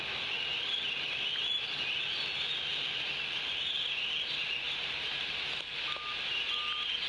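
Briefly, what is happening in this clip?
Birds chirping steadily in a dense, high chorus.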